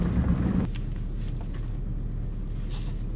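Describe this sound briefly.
Vehicle engine running.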